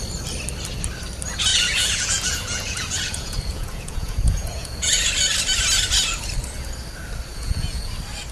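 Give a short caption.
Birds calling.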